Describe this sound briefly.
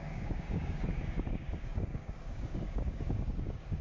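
Portable HEPA air filtration unit's fan running, its outlet airflow rushing and buffeting the microphone held over the outlet duct.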